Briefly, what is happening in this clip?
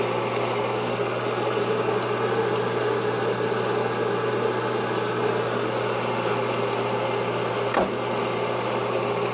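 Sunnen honing machine running steadily while a two-stroke motorcycle cylinder is worked over its spinning stone mandrel, taking the bore out with 400-grit stones to fit the piston, with a few knocks of the cylinder against the machine.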